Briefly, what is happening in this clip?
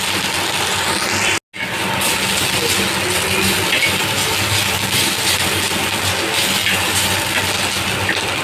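Bitter gourd and potato slices sizzling in oil on a flat iron tawa while a metal spatula stirs them, scraping and tapping the pan now and then.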